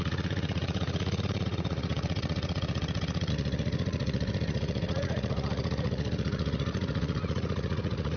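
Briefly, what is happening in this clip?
New Briggs & Stratton V-twin engine on a John Deere Z425 zero-turn mower running on its first test start after an engine swap, with no muffler fitted, so it is a little loud.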